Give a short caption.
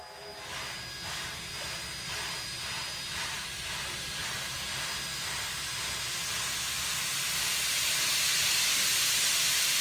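Steam locomotive.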